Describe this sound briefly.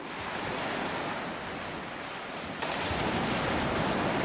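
Ocean surf.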